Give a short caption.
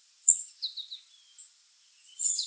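Small songbirds chirping and twittering: a near-continuous run of short, high calls, some in quick strings.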